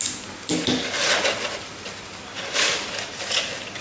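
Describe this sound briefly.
Green crepe paper rustling and crinkling as hands handle it and tape it onto a paper cone, with irregular small crackles and clicks.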